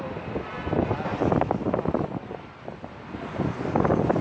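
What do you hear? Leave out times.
People's voices talking close by, over a steady wash of city street traffic from the boulevard below.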